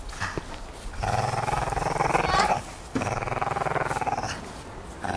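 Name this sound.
dog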